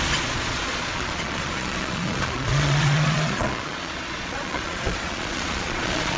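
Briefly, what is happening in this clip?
Steady hiss of rain falling on a wet street.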